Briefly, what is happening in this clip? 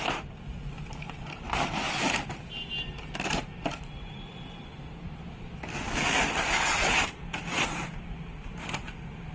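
A cardboard toy box being opened and handled, its flaps and the clear plastic tray inside rustling and crinkling in several bursts.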